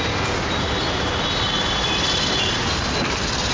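Wind and road noise of an open electric rickshaw riding through city traffic: a steady rushing with a heavy low rumble and faint high tones that come and go.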